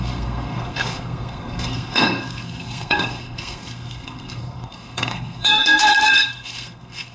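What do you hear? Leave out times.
Steel trampoline frame parts clinking against each other during assembly: three sharp metallic clicks.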